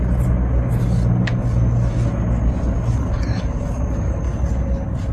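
Steady low background hum, with a few faint ticks and rustles of cotton macrame cord being knotted by hand.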